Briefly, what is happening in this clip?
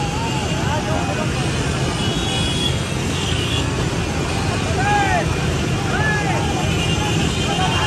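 Steady drone of many motorcycle engines and wind rushing past the microphone while riding in a crowded convoy, with repeated short shouts and whoops from the riders throughout.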